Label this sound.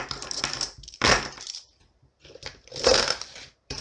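pens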